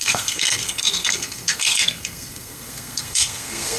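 Large plastic toy building blocks clicking and clattering as they are handled and fitted together: a quick run of clicks at first, then a few scattered ones and a louder clatter near the end.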